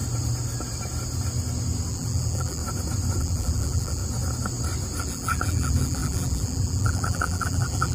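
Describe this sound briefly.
Crickets chirring steadily, a faint high continuous trill.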